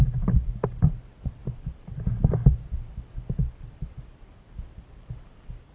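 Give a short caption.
Irregular low thumps and knocks on a kayak hull as the seated angler shifts and handles his fishing rod and reel, with sharp clicks among them, in clusters that come and go.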